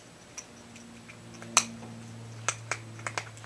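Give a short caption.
A cat eating from a bowl, making irregular sharp clicks.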